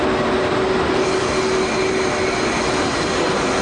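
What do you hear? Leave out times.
Train noise at a railway station.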